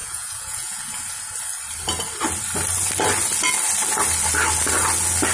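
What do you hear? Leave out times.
Onions and ginger-garlic paste sizzling in hot oil in an aluminium pot.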